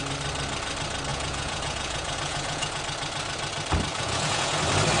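Car engine running at low revs, with a single sharp thud about four seconds in; the engine grows louder near the end.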